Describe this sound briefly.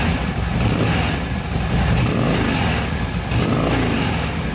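2011 Harley-Davidson Dyna Fat Bob's air-cooled V-twin running through its stock exhaust pipes.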